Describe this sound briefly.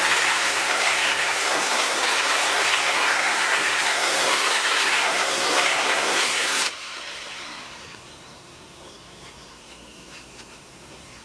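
Sandblasting gun, fed by an air compressor, blasting abrasive onto a moped frame.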